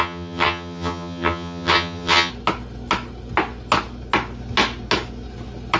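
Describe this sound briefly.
Chef's knife mincing garlic on a wooden cutting board.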